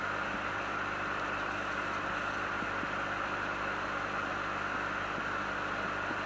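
Steady hiss and low hum of an aquarium air pump running a bubbler, unchanging throughout.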